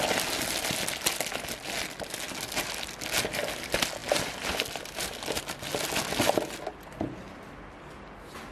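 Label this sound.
plastic packaging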